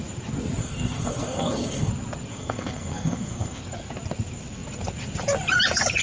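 Snow being scooped and packed by hand, faintly. About five and a half seconds in, a dog starts whining and yipping in a quick run of short, high calls.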